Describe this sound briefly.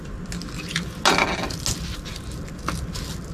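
Handling noises from a rolled diamond-painting canvas and the tape holding it.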